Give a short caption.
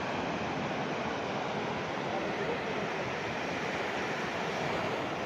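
Sea surf breaking and washing up a sandy beach: a steady, even rushing of water.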